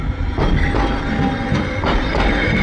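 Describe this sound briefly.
Hankai Tramway Mo 601-type streetcar no. 606 passing close by and pulling away.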